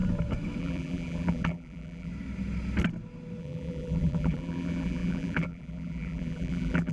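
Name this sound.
tractor engine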